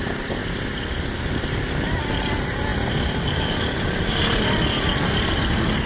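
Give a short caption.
Steady, loud engine and road noise of a vehicle on the move, heard from on board, with wind buffeting the microphone.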